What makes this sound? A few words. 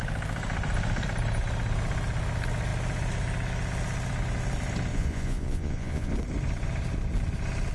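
horse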